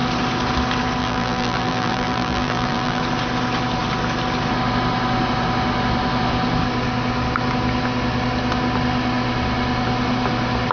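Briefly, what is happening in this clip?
Pork kaldereta sauce simmering and sizzling in a frying pan while a wooden spatula stirs the meat and vegetables, with a few sharp clicks of the spatula against the pan. A steady hum runs underneath.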